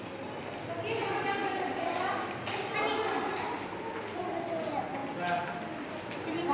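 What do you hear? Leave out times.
Indistinct voices of people talking in a large, echoing indoor hall over steady room noise.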